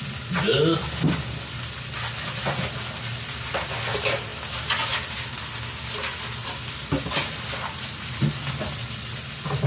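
Meat patties sizzling in a frying pan, a steady hiss with scattered small crackles. Two sharp knocks stand out, one at the very start and one about a second in.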